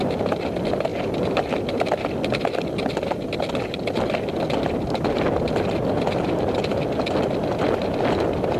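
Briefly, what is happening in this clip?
Horses' hooves beating on a dirt track as several horses move along together, heard from the saddle over a steady rushing noise.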